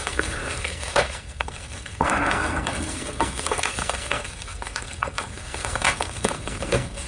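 Plastic bubble wrap crinkling and crackling in the hands while a rubber band is worked off it, with scattered sharp clicks and crackles; the loudest clicks come about a second in and about six seconds in.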